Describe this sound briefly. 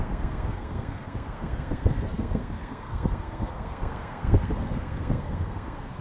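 Wind buffeting the microphone of a handlebar-mounted bike camera as a road bike rolls along, with frequent short knocks from the bike jolting over cracked asphalt.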